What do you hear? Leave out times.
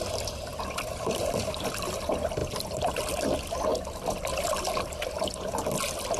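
Kayak being paddled: water trickling and splashing in many small, irregular plops around the paddle and hull.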